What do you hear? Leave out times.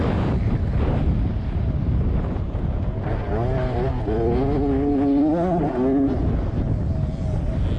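Small two-stroke motocross engine of an MX65 youth bike revving hard, its pitch climbing and falling again and again as it winds out through the gears, with short lulls where the throttle is shut, over a steady rush of wind and track noise.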